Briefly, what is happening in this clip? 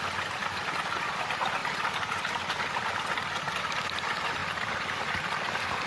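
A dense mass of fish thrashing and splashing together in shallow water, making a continuous churning, gurgling noise.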